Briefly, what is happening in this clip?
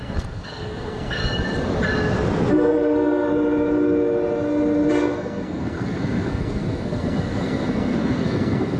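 Amtrak Acela Express high-speed trainset sounding its horn.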